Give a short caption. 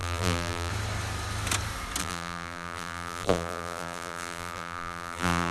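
Saab 9-3 with the ignition switched on: a short chime.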